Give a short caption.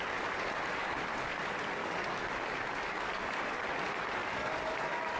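Concert-hall audience applauding, a dense, even clapping that holds steady throughout.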